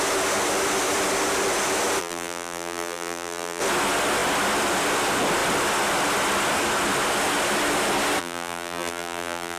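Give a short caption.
Aircraft engines running, heard as a steady roar inside a cargo hold, with a low steady hum of engine tones under the rushing noise.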